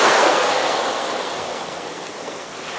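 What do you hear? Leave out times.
Ocean surf.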